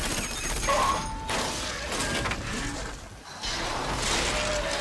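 Action-film soundtrack of armoured suits fighting: dense metallic mechanical clanking and crashing that starts suddenly, with a brief lull about three and a half seconds in.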